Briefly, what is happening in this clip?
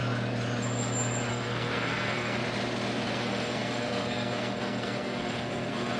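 Electric garage door opener running steadily as it raises an overhead sectional garage door.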